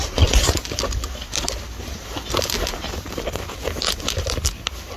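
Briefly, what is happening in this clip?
Rustling and scattered sharp clicks of a handheld phone camera being moved and handled, with fabric rubbing against the microphone.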